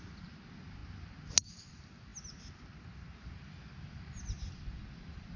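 A golf club strikes a teed golf ball once, a single sharp crack about one and a half seconds in, over a low wind rumble. Small birds chirp a few times in short, quick, falling chirps.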